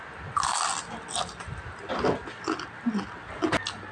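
Crisp bites and chewing of fried danggit (dried fish) close to the microphone. The loudest crunch comes about half a second in, followed by several shorter crunches.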